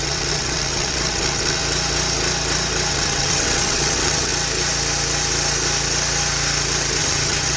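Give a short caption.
Small gas engine of a Huskee 22-ton log splitter running steadily, driving the hydraulic pump through a newly replaced engine-to-pump coupler.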